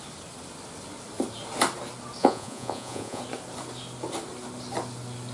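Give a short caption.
Scattered light clicks and taps of hand work at a bench while loose cabinet wood is being glued.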